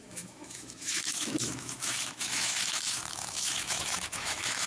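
Water splashing and sloshing in a steel bowl as raw chicken pieces are rubbed and swished by hand under a running tap. The splashing starts loudly about a second in, crackles on unevenly, and stops just before the end.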